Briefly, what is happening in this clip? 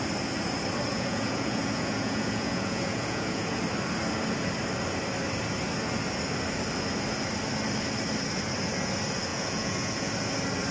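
Hydro turbine and generator running in a powerhouse.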